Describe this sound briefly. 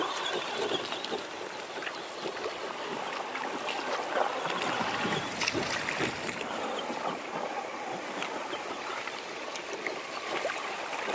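Shallow river rushing over stones, with water splashing as a 1:10-scale RC rock crawler wades through the current.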